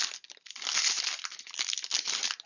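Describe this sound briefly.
Disney Lorcana booster pack's foil wrapper crinkling and tearing as the pack is opened.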